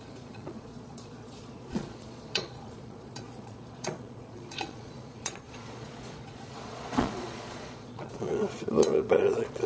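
Scattered sharp clinks and knocks as a piece of seasoned beef is set onto the wire rack inside a Flavorwave turbo oven's glass bowl, over a steady low hum. A denser patch of handling noise comes near the end.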